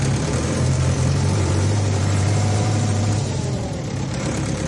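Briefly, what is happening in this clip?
A large farm-machine engine running steadily.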